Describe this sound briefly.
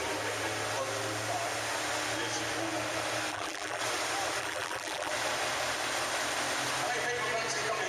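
Turbocharged diesel pulling tractor's engine running loud in an arena.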